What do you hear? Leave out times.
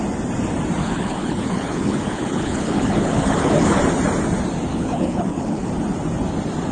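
Sea surf breaking and washing up a sandy beach in a steady rush.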